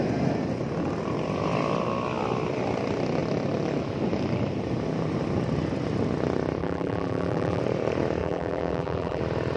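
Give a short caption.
Loud wind roaring over a camera hung on the rear licence-plate holder of a 2019 Yamaha R15 at speed.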